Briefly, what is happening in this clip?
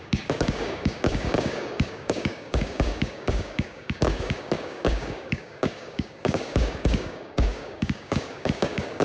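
A Raccoon Pro Line 42-shot fan cake firework (blue tails to brocade crowns) firing a rapid volley of shots, many sharp bangs in quick succession over a steady hiss.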